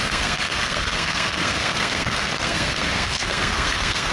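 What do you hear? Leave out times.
Steady rain falling, an even hiss dotted with small drop ticks.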